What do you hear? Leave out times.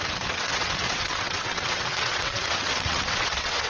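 Steady hiss of rain falling.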